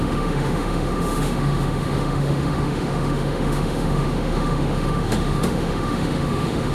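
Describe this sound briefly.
Interior of a Neoplan AN459 articulated transit bus: the engine runs with a steady low hum and a constant thin high tone.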